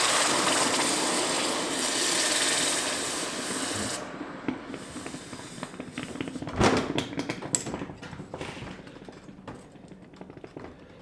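Hot bronze castings quenched in a bucket of water: a loud steam hiss and sizzle that cuts off sharply about four seconds in, leaving faint crackling and bubbling. A single knock about six and a half seconds in.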